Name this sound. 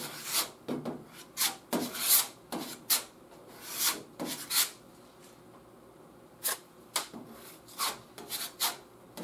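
filler spreader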